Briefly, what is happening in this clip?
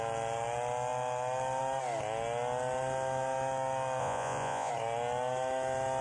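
Stihl 070 two-stroke chainsaw at full throttle, ripping a log lengthwise into boards.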